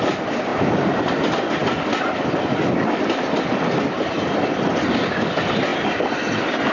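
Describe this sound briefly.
A passenger train running along the track, heard from an open carriage window: a steady rolling rumble with the clickety-clack of the wheels over rail joints.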